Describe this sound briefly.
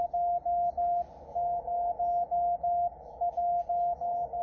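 Morse code (CW) from the W1AW ARRL code-practice bulletin, received on a Yaesu FTdx10 transceiver on the 80 m band: a single steady beep keyed on and off in dots and dashes at a brisk pace. Behind it is a band of receiver hiss, narrowed by the radio's 500 Hz CW filter.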